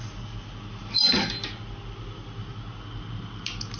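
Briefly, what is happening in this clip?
Kitchen utensil sounds at a glass Pyrex baking dish: faint taps and scrapes.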